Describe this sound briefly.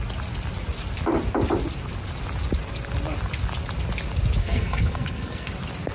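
Steady rain with wind rumbling on the microphone.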